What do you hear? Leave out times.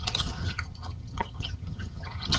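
Close-up mouth sounds of chewing a crispy fried fish sandwich and french fries: soft, irregular crunching and smacking.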